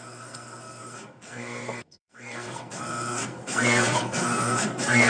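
Tormach PCNC 770 CNC mill's stepper-driven axes moving the touch probe through a digitizing run: a whine that rises and falls with each probing move, repeating about every second and a quarter over a steady hum.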